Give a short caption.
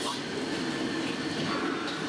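Steady rushing noise of a gas wok range and kitchen extraction, with a metal wok spatula scraping and clanking against a carbon-steel wok during stir-frying.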